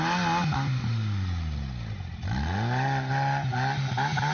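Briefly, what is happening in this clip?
Small home-built tractor's engine being driven hard, revving up and down over and over.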